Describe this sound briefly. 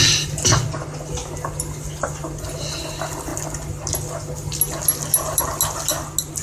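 Bare hands mixing and squishing a wet gram-flour and ground chana dal batter in a bowl as water is added, giving many small irregular wet clicks and squelches. A steady low hum runs underneath.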